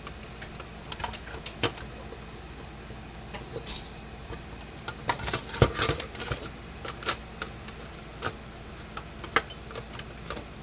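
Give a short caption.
Irregular clicks, taps and rattles of small plastic and metal fence-charger parts being handled and set down on a workbench.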